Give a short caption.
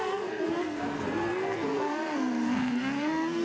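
Off-road racing buggy engine revving hard, its pitch climbing and dropping over and over as the driver accelerates out of and lifts off into the corners of a dirt track.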